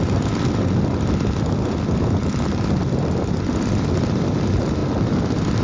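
Radio-controlled model aircraft in flight: a steady, even engine noise with a rough low rumble underneath, holding level throughout.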